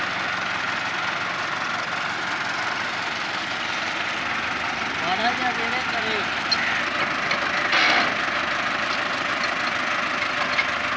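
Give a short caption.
Massey Ferguson 385 tractor's four-cylinder diesel engine idling steadily.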